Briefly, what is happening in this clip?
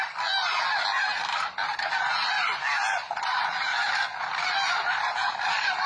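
A large flock of demoiselle cranes calling all at once.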